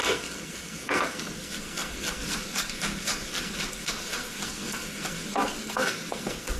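Chef's knife chopping sage and parsley on a wooden cutting board: quick, repeated taps of the blade, about four or five a second, with a few louder knocks. Under it a steady sizzle from vegetables softening in a sauté pan.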